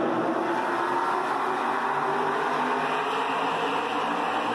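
A pack of NASCAR stock cars' V8 engines running past on the track in a loud, steady drone as the field comes around to start the race.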